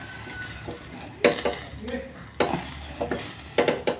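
Whole brinjal roasting directly over a gas burner flame: the skin sizzles with several sharp pops and crackles, the loudest about halfway through. Near the end there is a knock as the brinjal is turned on the burner grate.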